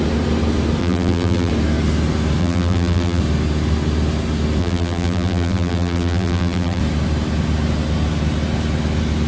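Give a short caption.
Piston engine and propeller of a single-engine light airplane, heard from inside the cockpit, droning steadily in cruise at about 2300 rpm.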